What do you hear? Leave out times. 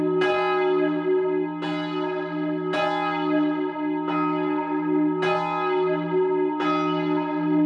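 A ring of eight church bells with a 22 cwt tenor in E-flat, rung full circle and heard from inside the bell chamber: an even, unbroken succession of loud strikes, with the long bell notes carrying on underneath.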